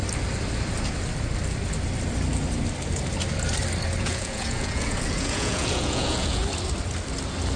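A baby stroller's wheels rolling over the street pavement, a steady low rumble with small knocks, over city traffic noise; a hiss swells and fades about five and a half to six and a half seconds in.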